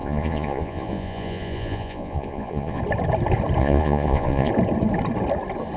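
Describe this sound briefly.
Scuba diver breathing through a regulator, heard underwater.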